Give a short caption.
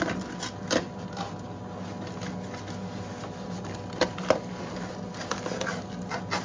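Cardboard packaging being handled: scattered light taps, scrapes and rustles as a cardboard insert is slid out of a box and set down, over a steady low hum.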